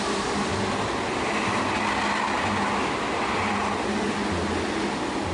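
Train running past a station platform: a rushing rumble that swells to its loudest midway and then fades.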